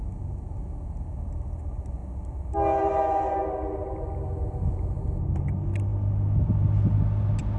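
CSX diesel freight locomotive sounding its air horn in one blast about two and a half seconds in, lasting about a second and a half, over the low rumble of the approaching train's diesel engine, which grows louder near the end.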